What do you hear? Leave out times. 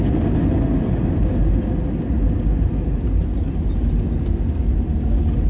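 Cabin rumble of an Airbus A320neo rolling out along a snow-covered runway after touchdown.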